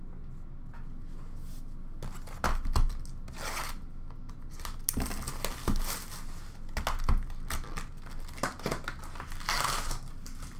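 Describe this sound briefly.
Hockey card packs being torn open by hand, the wrappers ripping and crinkling in several separate bursts, with a few light knocks as packs are handled on the counter.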